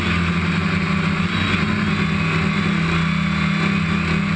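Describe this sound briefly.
Multirotor drone's motors and propellers whirring steadily, heard from the camera on board: a constant hum with a higher whine that wavers slightly as it flies.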